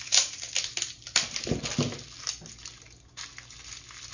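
Small clear plastic parts bag being handled and opened: crinkling rustles and a few sharp clicks, busiest in the first two seconds and quieter near the end.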